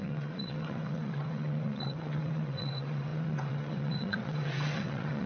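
Sea-Doo FishPro jet ski's engine running steadily at low trolling speed, a constant low hum, with a brief hiss near the end.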